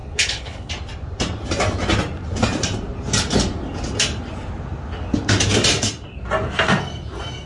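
Scattered light knocks and clatter, about a dozen irregular sharp strikes spread over several seconds, over a faint low background hum.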